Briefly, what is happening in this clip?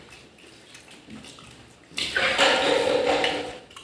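Close-miked mouth sounds of a person eating rice and curry by hand: short wet smacks and clicks of chewing at irregular intervals.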